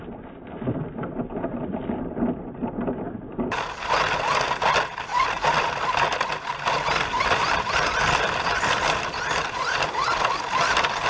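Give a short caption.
Traxxas Rustler R/C car driving over dirt, heard from a camera mounted on the car: its motor whines up and down with the throttle, over steady rattling from the tyres and chassis.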